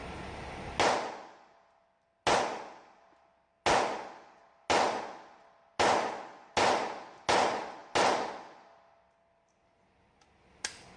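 CZ P10C pistol in .380 fired eight times at an uneven pace, with reloaded ammunition, each shot sharp and followed by a long echoing decay. A lighter metallic click comes near the end.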